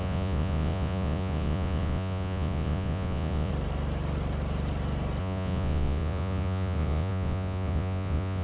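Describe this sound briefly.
Mokai motorized kayak's small gasoline engine running steadily under way, its pitch stepping up and down a few times with the throttle.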